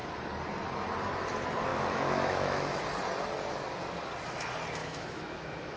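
Street traffic noise from motor vehicles, swelling as a vehicle passes about two and a half seconds in and then easing off.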